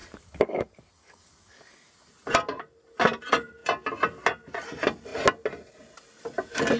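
Plastic CVT clutch cover on an Arctic Cat Wildcat 1000 X being worked loose by hand and pulled off, giving a few knocks, then after a quiet second or so a run of irregular knocks and clatters as it shifts against the engine and frame.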